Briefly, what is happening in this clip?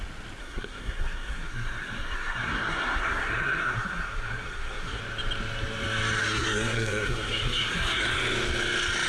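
Wind buffeting a bicycle-mounted action camera as the bike rolls along a road, with a car passing from about half-way through.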